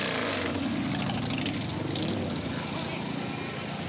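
Several motorcycle engines running and revving loudly as a group of bikes rides slowly past, with crowd voices underneath.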